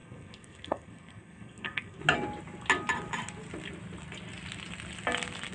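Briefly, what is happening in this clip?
Tempeh slices sizzling in hot oil in a wok, with a metal slotted spatula scraping and clinking against the pan at irregular moments.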